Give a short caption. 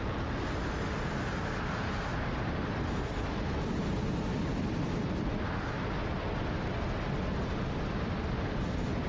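Loud, steady rush of wind buffeting a GoPro microphone during wingsuit flight.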